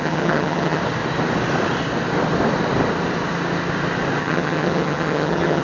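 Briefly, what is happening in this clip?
Suzuki Smash 115 motorcycle's small single-cylinder four-stroke engine running at a steady pace while riding, under a constant rush of road and wind noise.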